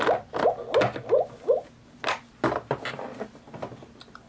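Quick run of about eight short clicks, most with a brief pitched plink, over the first three seconds, then a few fainter ticks, from the plastic Fisher-Price Little People Zoo Talkers playset and its animal figures.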